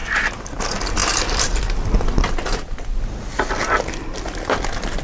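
Earrings being handled in the fingers: soft rustling with scattered small clicks and clinks of the pieces, a few sharper ones partway through.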